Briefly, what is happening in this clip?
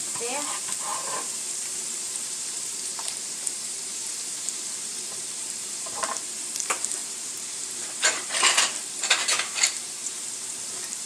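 Diced onion, carrot and jalapeño frying in hot cooking oil in a nonstick frying pan.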